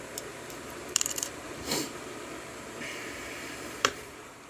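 Small metal lock parts clicking and clinking as a Corbin lock cylinder is handled with a plastic plug follower. There is a quick rattle of light clicks about a second in and one sharp click about four seconds in.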